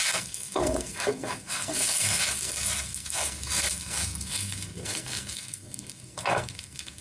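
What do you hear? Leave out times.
A thin vegetable-filled crepe sizzling lightly in an oiled non-stick frying pan, with a spatula scraping and tapping the pan in short, irregular strokes as the crepe is rolled up.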